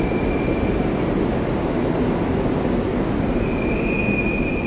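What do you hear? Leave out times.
Moscow Metro 'Moskva-2019' (81-765) train running along the line: a steady rumble of wheels on rail.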